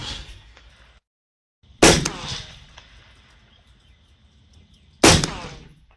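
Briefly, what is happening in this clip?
Four single shots from a Radical Firearms integrally suppressed 5.56 AR-15 firing M855 ammunition.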